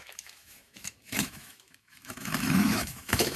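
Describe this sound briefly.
A cardboard box being opened and its packed contents handled.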